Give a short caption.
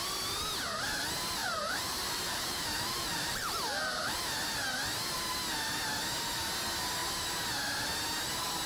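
Small whoop FPV drone's electric motors and propellers whining steadily, the pitch swooping up and down constantly.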